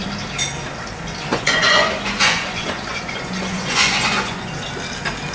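Plates and cutlery clinking in a kitchen: a handful of short separate clinks, roughly a second apart, over a steady low hum.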